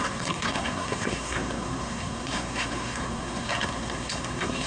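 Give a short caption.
DVD box sets being handled and moved on a wooden desk: faint rustling and sliding.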